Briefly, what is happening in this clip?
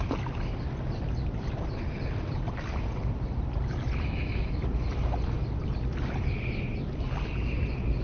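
Riverside outdoor ambience: a steady low rumble.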